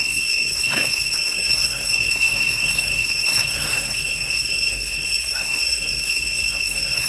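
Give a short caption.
Steady high-pitched insect drone, unbroken throughout, with scattered soft clicks and rustles from young macaques moving about on dry leaf litter.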